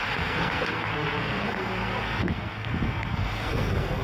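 A pack of racing bicycles rushing past at close range: a steady whoosh of tyres and air, with spectators' voices and a few sharp clicks. A thump about halfway through.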